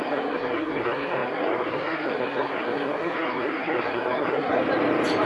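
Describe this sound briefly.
Cabin noise of a 2020 Nova Bus LFS diesel city bus under way.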